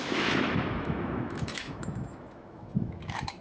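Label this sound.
rifle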